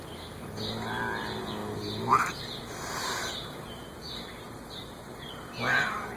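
Siamese cat growling low and drawn-out, twice, the first growl ending in a short rising yowl. A short hiss comes about five and a half seconds in.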